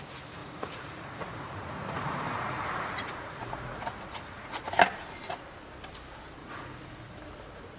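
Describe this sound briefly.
Scattered clicks, taps and a few sharper knocks of hands and tools working on the front of the engine, as the plastic lower timing-belt cover is unfastened and pulled off.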